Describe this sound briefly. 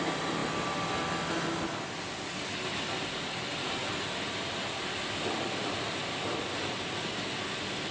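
CNC machining centre running.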